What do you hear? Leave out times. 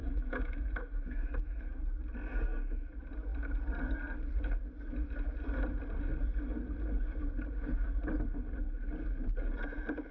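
Water rushing and splashing along the hull of a racing sailboat under way.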